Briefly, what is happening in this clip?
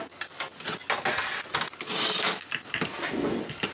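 Tools and small parts being handled on a workbench: irregular clicks, taps and light rattling with some scraping.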